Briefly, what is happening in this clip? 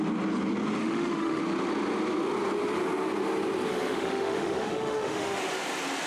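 Engines of a pack of dirt track race trucks running hard around the oval, loud and continuous.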